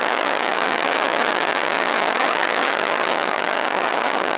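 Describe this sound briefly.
Steady wash of ocean surf on a rocky shore, an even rushing noise with no breaks.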